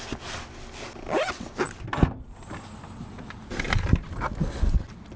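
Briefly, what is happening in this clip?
Handling noise of a multi-effects pedal being packed into a padded soft gig bag: rustling and knocking.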